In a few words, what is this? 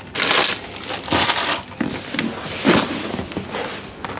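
wrapper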